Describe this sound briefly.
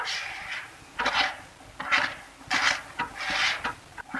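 Hand wire whisk beating thick chocolate sponge-cake batter in a bowl.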